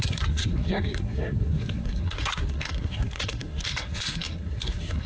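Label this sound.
gunshots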